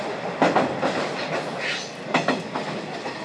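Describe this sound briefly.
Running sound inside a JNR 50-series passenger coach, recorded with a window slightly open: wheels clacking irregularly over rail joints, with a couple of brief high squeals.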